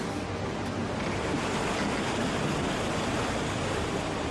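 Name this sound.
ocean waves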